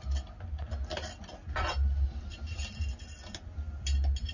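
Metal clinks, rattles and scrapes from a homemade metal contraption being worked by hand over a pot of ajvar, with a low irregular rumble underneath.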